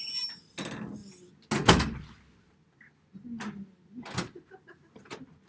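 A door opening and closing, with a loud thud about one and a half seconds in, then a few lighter clicks and knocks.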